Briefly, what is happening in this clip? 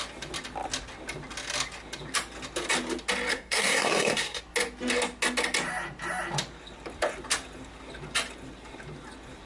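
Ricoma multi-needle embroidery machine stitching chunky chenille yarn with a rapid, rattling run of needle strokes.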